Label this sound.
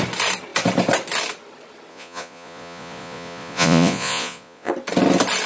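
chainsaw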